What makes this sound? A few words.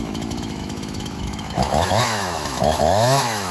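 chainsaw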